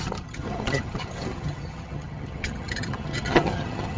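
Low steady rumble inside a car cabin, with a few scattered clicks and a short knock about three and a half seconds in.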